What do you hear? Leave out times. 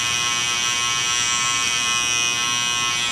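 Cordless Wahl hair trimmer running steadily with a high buzzing whine as it cuts short hair close around the ear.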